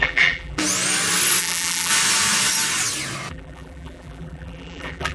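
Electric miter saw running up with a quick rising whine and cutting through a piece of camper edge trim for about three seconds, then dying away. A few light handling clicks come just before it.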